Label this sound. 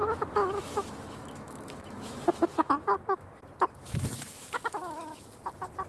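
chicken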